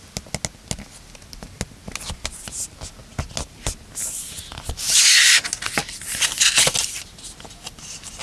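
A plastic CD jewel case and its paper booklet being handled: scattered light clicks and taps, then a loud papery scrape about five seconds in and a run of crackles, as the booklet is slid out from under the front cover's tabs.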